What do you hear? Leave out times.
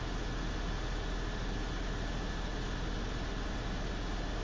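Helicopter cabin noise in flight on the approach descent: a loud, steady deep rotor and engine rumble with a thin, steady high whine over it.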